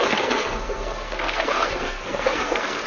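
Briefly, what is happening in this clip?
Water sloshing and splashing as people wade through a shallow stream, with a crocodile dragged by its tail through the water. Many small, irregular splashes follow one another without a break.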